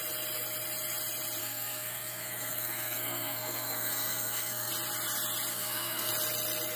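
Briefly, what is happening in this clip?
Handheld laser cleaner ablating carbon and rust from an engine cylinder head, a steady crackling hiss as the pulsed beam scans the metal, over the machine's steady hum.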